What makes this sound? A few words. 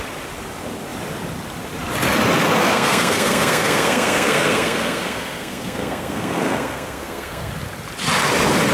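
ocean waves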